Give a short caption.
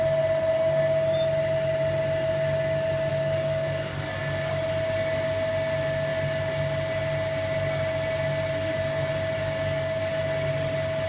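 Vacuum pump running steadily, a low hum under a constant whine, drawing vacuum on a bagged carbon fibre layup.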